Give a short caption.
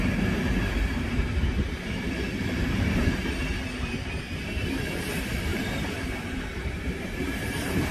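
LNER express passenger train passing close.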